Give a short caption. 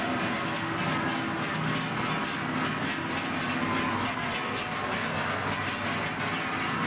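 Many large cowbells clanging together without pause on a herd of cows being driven down from alpine pasture. The bells make a dense, steady metallic clatter with ringing tones mixed in.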